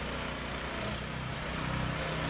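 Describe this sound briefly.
Container delivery truck's engine running steadily.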